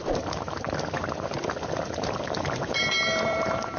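Thick dried-mango and jaggery chutney bubbling and popping in a kadai, with a sharp pop just after the start. A ringing chime sounds for about a second near the end.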